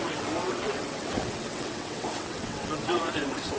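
Steady rushing hiss under indistinct voices, with a short spoken word at the very end.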